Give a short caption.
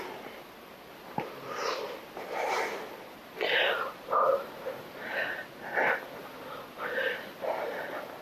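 A woman's heavy breathing during crunches.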